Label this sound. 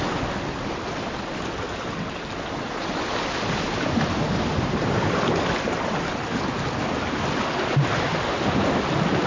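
waves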